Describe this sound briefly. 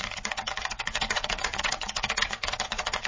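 Continuous typing on a Keychron K7 ultra-slim mechanical keyboard with Gateron low-profile blue switches: a dense, rapid stream of key clicks and keystrokes, broken by a few brief pauses.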